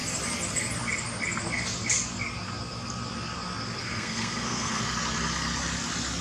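Insects buzzing steadily outdoors, with a quick run of about six short, evenly spaced chirps between a half and two and a half seconds in and a single brief tap near the end of that run.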